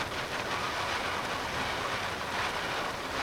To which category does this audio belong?
Sound effects > Objects / House appliances